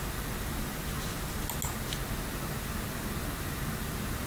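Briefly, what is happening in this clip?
Computer mouse clicking.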